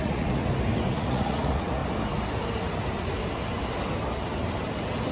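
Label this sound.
bus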